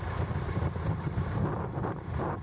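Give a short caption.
Long-tail boat's engine running steadily under way, with wind and water rushing past.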